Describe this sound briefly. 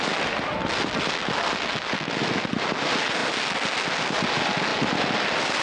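Fireworks display.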